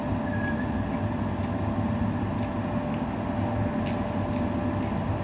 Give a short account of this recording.
Ackerstraße - TU Berlin quadrangle ambience. Former AEG building. [I used an MD recorder with binaural microphones Soundman OKM II AVPOP A3]